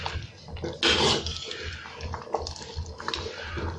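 Metal spoon stirring thick kheer in a metal pot, with soft scrapes and clicks against the pot. The clearest scrape comes about a second in.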